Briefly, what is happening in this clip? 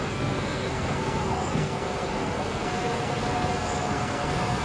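A giant BelAZ mining dump truck driving, its drivetrain running with a steady high whine over the engine noise.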